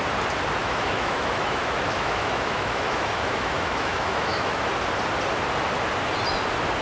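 Steady woodland background: an even rushing hiss, with two faint short high bird chirps, one about halfway through and one near the end.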